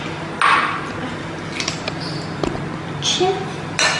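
An egg tapped against the rim of a glass measuring jug to crack it: sharp clicks with a short glassy ring, two louder ones about half a second in and near the end, with fainter taps between.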